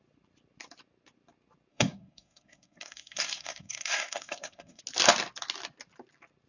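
Wrapper of a 2021-22 Upper Deck Series 2 hockey card pack being torn open and crinkled as it is pulled off the cards, for about three seconds. A single sharp knock comes about one and a half seconds in.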